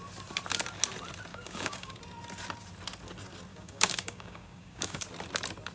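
Rustling and crinkling of a glossy craft bag as it is handled and glued-on paper hair is pressed onto its top, with scattered light taps and clicks, the sharpest about three and a half seconds in.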